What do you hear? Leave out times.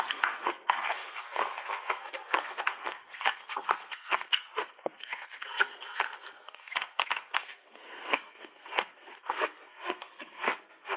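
Crushed, refrozen mixed-berry ice being crunched in big mouthfuls: a dense, irregular run of sharp crackling crunches, with a metal spoon scraping in a glass dish.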